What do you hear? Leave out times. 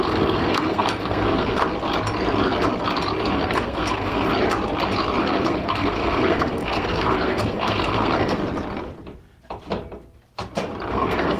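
Antique hand-crank Silver Mfg Co. drill press boring a 3/8-inch hole in steel rail: its gears and feed ratchet clicking steadily as the bit cuts the steel.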